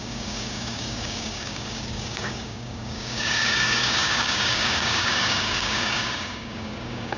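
Water poured into a hot nonstick pan of frying masala, hissing and splashing loudly for about three seconds before it stops. Before the pour, the oil and spices sizzle more quietly as they are stirred, with one sharp tap a little past the middle of that stretch.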